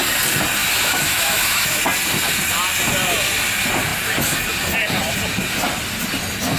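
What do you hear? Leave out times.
Strasburg Rail Road No. 90, a 2-10-0 Decapod steam locomotive, approaching and running past close by: steam hissing and running gear clanking.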